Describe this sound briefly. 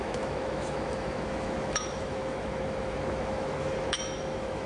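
A steel ladle clinking against a stainless stock pot several times with a short metallic ring, while scooping beef meatballs out of the broth. Underneath, a steady hum and hiss from the pot of broth boiling on an induction hob.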